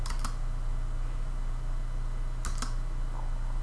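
Two faint, quick double clicks about two and a half seconds apart, like controls being pressed on a computer, over a low steady hum.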